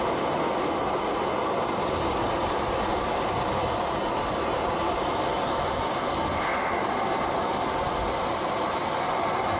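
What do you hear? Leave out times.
Venezia 2400 AC professional hair dryer blowing steadily, a constant rush of air, its nozzle aimed at a plastic motorcycle engine cover to warm the double-sided tape on it.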